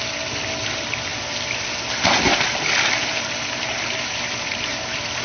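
A child jumps feet-first into a swimming pool: one splash about two seconds in, followed by a second or so of water sloshing, over a steady background hiss of moving water.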